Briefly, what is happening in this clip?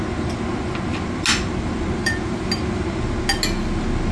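Metal spoons and forks clinking against ceramic plates and bowls as people eat: about eight scattered short clinks.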